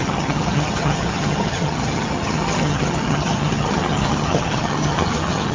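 Steady trickle and flow of water circulating through a planted freshwater aquarium.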